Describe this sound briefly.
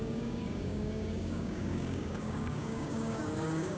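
Indistinct voices talking.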